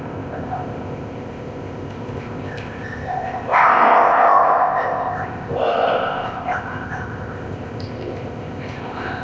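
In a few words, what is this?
dog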